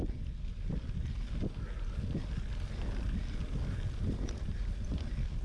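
Wind buffeting the microphone of a camera riding on a mountain bike, a steady low rumble, with irregular knocks from the bike jolting over the sandy, rutted track.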